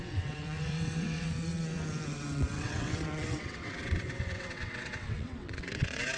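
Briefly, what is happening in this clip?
Small dirt bike engine revving up and easing off again and again as it is ridden around a dirt track.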